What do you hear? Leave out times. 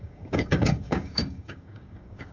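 Metal machine parts clinking and knocking as they are handled and fitted together, a taper-lock bushing going into a steel belt pulley.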